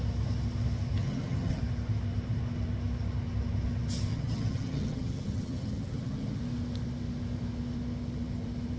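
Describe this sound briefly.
A heavy truck engine, most likely the fire engine's, runs with a steady low drone.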